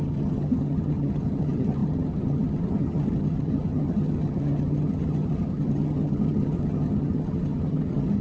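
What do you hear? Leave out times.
Airbus A321 twin jet engines at takeoff power during the takeoff roll, heard from inside the cabin as a loud, steady rumble.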